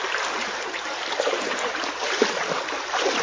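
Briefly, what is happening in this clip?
Legs wading through thigh-deep stream water, a steady run of sloshing and splashing.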